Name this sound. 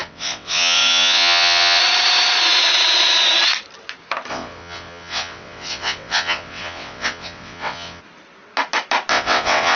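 drill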